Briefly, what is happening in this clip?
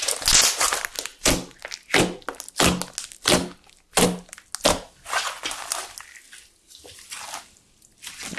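Hands kneading and folding a large mass of clear slime mixed with red makeup powder and glitter: irregular sticky pops and crackles as it is pressed and stretched.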